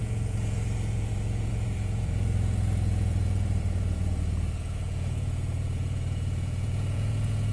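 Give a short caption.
Touring motorcycle engine heard from the rider's seat while riding, running quietly at light throttle.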